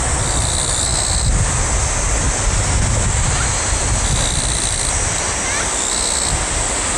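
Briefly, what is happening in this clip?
Summer insects droning in a steady high chorus.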